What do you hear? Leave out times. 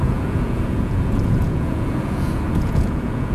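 Opel Astra Coupe driving through town at a steady pace: continuous engine and tyre noise, with a few light knocks along the way.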